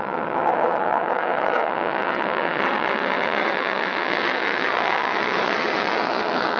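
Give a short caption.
Jet noise from a formation of four military jets flying overhead.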